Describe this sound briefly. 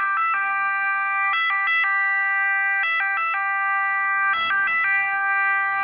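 Ambulance two-tone siren.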